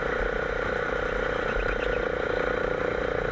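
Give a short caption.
Kart engine running steadily under throttle, heard close up from the kart.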